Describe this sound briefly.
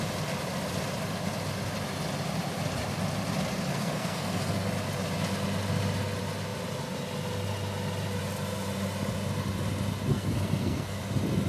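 Kubota combine harvester's diesel engine running steadily while harvesting rice, a deep, even hum.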